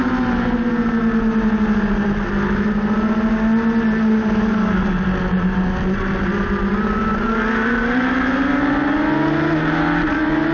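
Racing motorcycle's engine heard from the bike itself at high revs, with wind rush. Its pitch sinks slowly while the bike is held leaned over through a long corner, then climbs steadily as the rider opens the throttle and stands the bike up onto the straight.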